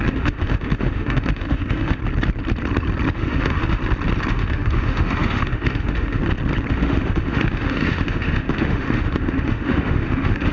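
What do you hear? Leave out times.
ATV (quad bike) engine running steadily while riding over a rough gravel track, heard from a camera mounted on the front rack, with constant rumble and knocking from the ride.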